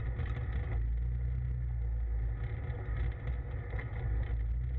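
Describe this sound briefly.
CF Moto ZFORCE 800EX side-by-side's V-twin engine running steadily under way, heard from inside the cab with a heavy low rumble.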